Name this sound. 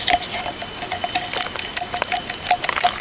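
wood crackling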